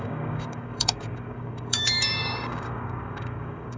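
A single bright metallic ding about two seconds in, ringing out briefly, after a faint click about a second in; a low steady hum runs underneath.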